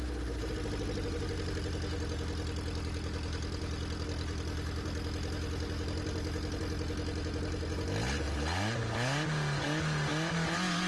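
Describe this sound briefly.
Toyota 5A-FE 1.5-litre four-cylinder on individual throttle bodies, running under way.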